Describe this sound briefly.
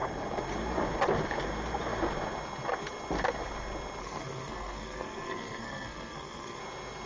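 Heard from inside the cab, a 4x4 crawls over rock at low engine speed, with scattered knocks and clicks from the body and wheels.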